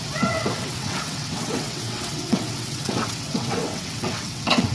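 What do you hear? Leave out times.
Turkey berries, onion and tomato frying in oil with freshly added chilli powder, sizzling steadily while a wooden spatula stirs and scrapes the pan. Short knocks and scrapes of the spatula are scattered through it.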